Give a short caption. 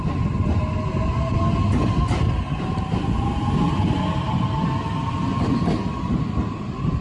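JR East E131-0 series electric multiple unit pulling away, its traction motor whine rising in pitch as it gathers speed over a constant tone, with a rumble underneath and sharp clacks of wheels over rail joints now and then.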